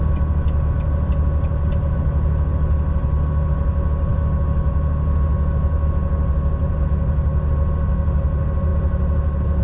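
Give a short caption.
Semi truck's diesel engine and road noise at a steady drive, holding an even hum with no change in pitch.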